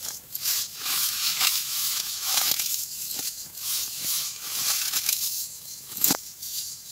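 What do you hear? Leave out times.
Compressed cubes of dyed baking soda crumbled and crushed between the fingers: faint, irregular gritty crunching and powdery crumbling, with one sharper crack late on.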